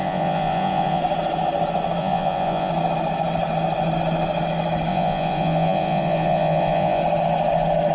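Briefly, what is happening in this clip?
Steady underwater hum heard through a submerged camera: a constant hiss-like band with a few held tones under it, unchanging throughout.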